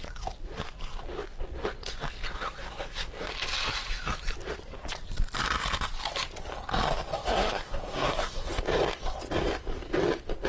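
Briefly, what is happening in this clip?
Crushed purple ice being bitten and chewed close to a clip-on microphone: a steady run of crisp, irregular crunches and crackles.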